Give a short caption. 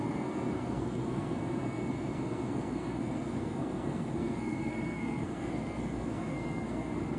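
Steady drone of an airliner's jet engines heard inside the passenger cabin in flight after takeoff.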